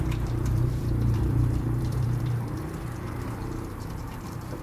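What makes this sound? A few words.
water tap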